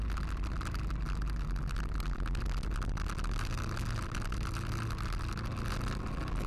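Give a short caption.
Honda XRV750 Africa Twin's V-twin engine running under way, mixed with constant loud wind rumble on the microphone.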